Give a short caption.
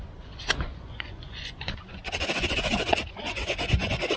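A few light knife scrapes whittling a wooden spindle to a point.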